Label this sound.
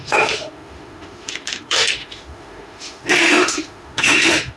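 plastic toys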